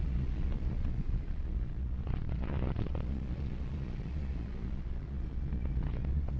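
Wind buffeting a 360 camera's microphone in the airflow of a paraglider in flight: a loud, steady low rumble with a couple of stronger gusts, one about two seconds in and one near the end.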